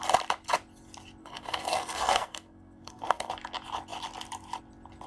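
Packaging being handled: a yellow padded mailer and its wrapping crinkling and rustling in several bursts, with sharp clicks, as a small box is pulled out.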